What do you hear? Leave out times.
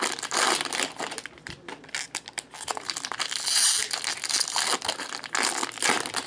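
Foil wrappers of Topps Chrome Jumbo baseball card packs crinkling in irregular bursts as the packs are handled and opened.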